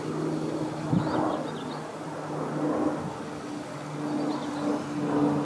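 Distant hum of a homemade RC Chris Craft runabout model boat's motor, a low drone that fades in and out, with a few bird chirps and a brief knock about a second in.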